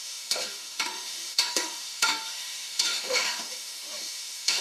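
Chicken and vegetables frying in ghee in a degchi (cooking pot) being stirred with a spoon: a steady sizzle under about eight scrapes and knocks at uneven intervals, each leaving the pot ringing briefly.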